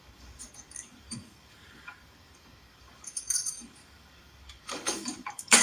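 A screwdriver working on a wall switch's terminal screws, with the switch handled in the hand: faint small clicks and scrapes, then a louder run of scraping clicks about four and a half seconds in.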